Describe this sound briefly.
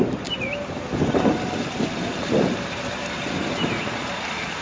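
Outdoor ambience with a vehicle running in the background, scattered short high chirps and irregular soft knocks.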